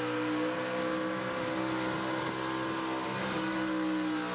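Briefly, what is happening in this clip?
Pulling truck's engine running at full throttle under heavy load while dragging a weighted sled, its note held high with a slight rise and fall.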